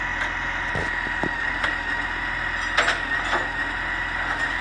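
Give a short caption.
Dennis Eagle side-loading garbage truck idling with a steady high hydraulic whine while its automated arm tips a wheelie bin into the hopper, with a few sharp knocks.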